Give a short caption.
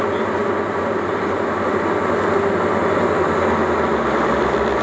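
Light aircraft's piston engine and propeller droning steadily in the cabin, the tone of the drone shifting a few times.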